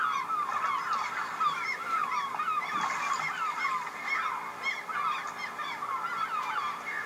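A flock of geese honking: many short calls overlapping without a break.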